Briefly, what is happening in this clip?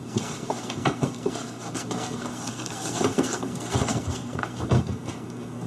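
Kittens scuffling and pouncing on a wooden floor, with irregular light taps and knocks as they bump the cardboard box and cat scratcher.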